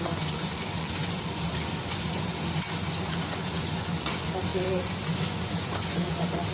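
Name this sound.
spoon stirring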